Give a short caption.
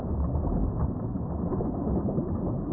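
Muffled sloshing and churning of water for most of the stretch.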